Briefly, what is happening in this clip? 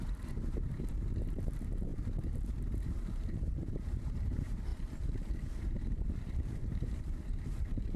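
Wind buffeting the microphone of a handlebar-mounted camera on a moving bicycle: a loud, steady low rumble that flutters constantly, with the tyres running on the paved path underneath.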